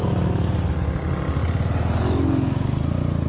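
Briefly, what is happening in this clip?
Small motorcycle engine of a motorcycle-and-sidecar tricycle running while riding along the road, with wind and road noise.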